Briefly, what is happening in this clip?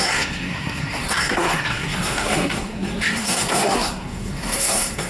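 Metal tools and parts clinking and knocking against one another during gearbox assembly, in about ten irregular strikes, with a faint steady low hum underneath.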